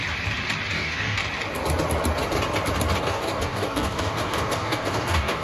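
Model trains running on the track: a steady whirring rumble, with rapid fine clicks and rattling that grow louder and busier about a second in.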